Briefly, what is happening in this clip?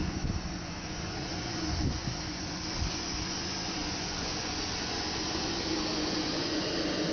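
Steady fan hum from an InterCity train.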